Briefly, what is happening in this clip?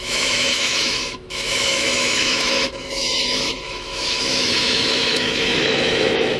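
Bowl gouge cutting the inside of a walnut bowl spinning on a Powermatic lathe: a loud rushing scrape of wood shavings, broken several times by short pauses where the tool comes off the wood. The lathe's steady hum runs underneath.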